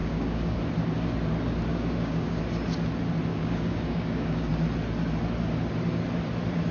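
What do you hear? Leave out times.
A steady low hum of a running machine or appliance.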